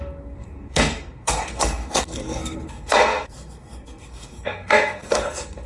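Chef's knife chopping a cucumber on a wooden cutting board: about nine sharp knocks at uneven intervals as the blade strikes the board.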